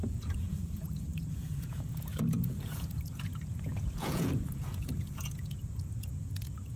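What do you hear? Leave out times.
Water trickling and sloshing as a quahog rake of pond-bottom muck is lifted and handled in the boat, over a low steady rumble.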